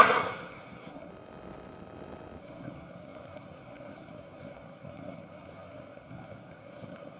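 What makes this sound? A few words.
intercom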